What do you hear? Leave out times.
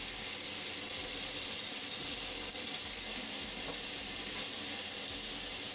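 Kitchen faucet running steadily, its stream splashing into a stainless steel sink and through wet hair being rinsed and shampooed under it.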